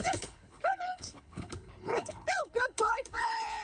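Alaskan malamutes whining and yipping: several short rising-and-falling calls, then one long drawn-out whine near the end.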